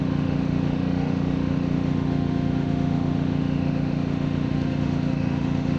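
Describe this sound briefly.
Small Robin petrol engine of a portable fire-fighting water pump running steadily at constant speed.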